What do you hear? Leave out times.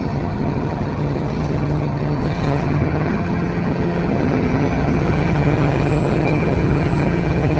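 Detroit Diesel Series 50 four-cylinder diesel of a New Flyer D40LF bus, heard from the rear of the cabin.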